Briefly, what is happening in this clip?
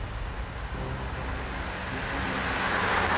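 A car driving toward the listener on a road, its engine and tyre noise growing louder as it approaches.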